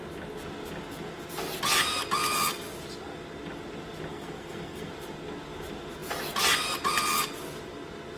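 Epson ColorWorks CW-C6500Ae inkjet colour label printer running a print-and-cut cycle. A steady mechanical whir is broken by two louder pairs of short mechanism bursts, one about one and a half seconds in and another about six and a half seconds in.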